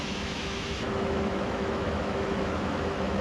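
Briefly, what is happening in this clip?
Automatic car wash running: a steady machinery hum with spinning cloth brushes and water scrubbing over a car.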